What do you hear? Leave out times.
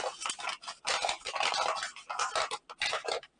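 A large sheet of origami paper crinkling and rustling in irregular bursts as it is folded and creased by hand, with short pauses between handlings.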